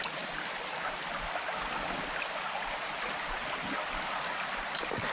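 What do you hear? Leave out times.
Shallow stream running over a stony bed: a steady rush of water, with a few soft knocks.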